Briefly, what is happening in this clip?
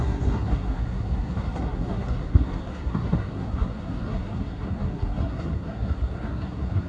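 Keikyu 1000 series stainless-steel four-car electric train running past, its wheels clacking over rail joints.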